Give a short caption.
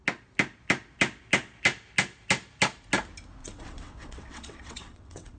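Hammer blows on wood: three strikes, a short pause.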